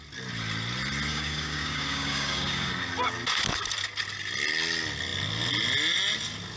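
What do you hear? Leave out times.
Demolition derby car's engine revving up and down, heard from inside the car.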